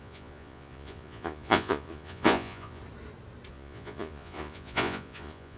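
Plastic casing of a Samsung split air conditioner's wall-mounted indoor unit clicking and knocking as it is handled and unclipped: a quick run of sharp snaps, the loudest about two and a half seconds in, then a few more near the end.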